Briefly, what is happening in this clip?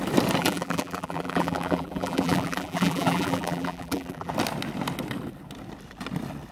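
Footsteps crunching in snow, mixed with a plastic bottle toy scraping and rattling as it is dragged over the snow with puppies tugging at it.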